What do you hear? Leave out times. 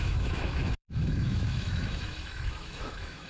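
Wind rushing over an action camera's microphone and tyre rumble from a bicycle ridden along a road.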